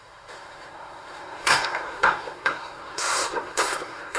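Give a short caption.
Metal parts of a Kity 652 mortiser's sliding table being taken apart by hand: irregular clanks and knocks of steel rods and cast-metal pieces against each other and the wooden workbench, with some scraping.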